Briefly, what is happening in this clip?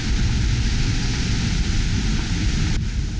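Seljalandsfoss waterfall's falling water close up: a loud, steady rush with a heavy low rumble.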